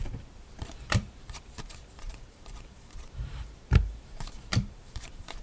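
A stack of glossy Panini Contenders football cards being flipped through by hand, cards sliding and snapping against one another. Scattered soft knocks come through, the loudest right at the start, then about half a second in and around three and a half and four and a half seconds in.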